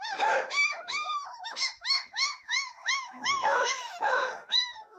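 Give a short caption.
Long-coated German Shepherd puppies yipping and whining in a quick run of short, high, arched calls.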